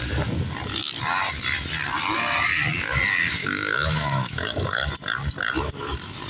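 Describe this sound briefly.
Several motocross bikes' engines revving up and down as riders come over a jump and past on a dirt track. The engine pitch rises and falls throughout.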